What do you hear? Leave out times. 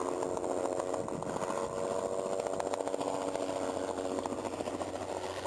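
Bell 206 JetRanger helicopter flying a low spraying pass.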